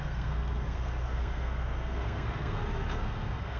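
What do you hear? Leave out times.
Semi truck's diesel engine running steadily at low speed, heard from inside the cab as the truck rolls slowly. It makes a constant low drone.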